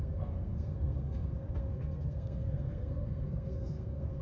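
Passenger train running, heard from inside the carriage: a steady low rumble with a faint constant hum and a few light clicks.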